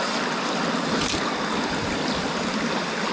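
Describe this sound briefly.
Steady rush of a small stream's flowing water.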